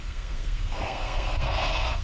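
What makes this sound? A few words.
breathing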